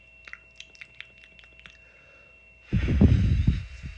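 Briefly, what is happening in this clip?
ASMR mouth sounds close to the microphone.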